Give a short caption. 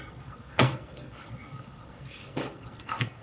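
A kitchen knife tapping and scraping against a plastic cutting mat while soft bread dough is cut into portions: scattered light taps, four or five of them sharper.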